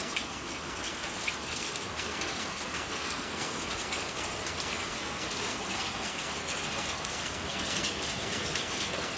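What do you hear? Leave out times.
Hailstorm: hailstones and rain pelting down steadily on a paved courtyard, a dense patter of countless small impacts.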